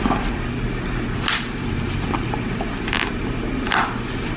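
Two sharp clicks, one about one and a half seconds in and a louder one near four seconds, with a soft rustle between them, as sunglass lenses and frame are handled.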